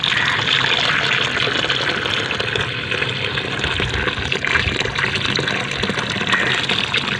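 A steady stream of water pouring and splashing into a hollow in a mound of dry sand and soil, filling a muddy pool that froths with bubbles.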